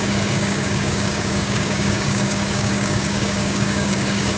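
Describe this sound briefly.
Brush-roller seashell washing machine running steadily: a constant low hum from its drive under an even hiss as the brush rollers turn the shells.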